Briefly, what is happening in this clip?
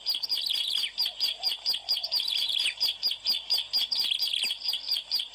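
Ciblek alang-alang, a prinia, singing non-stop as a lure recording: a fast, unbroken chatter of high chirps.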